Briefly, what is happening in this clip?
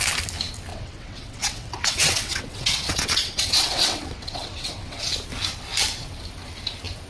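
A dog mouthing and tugging at a plush toy: the fabric rustles and crinkles in repeated short, scratchy bouts at irregular intervals.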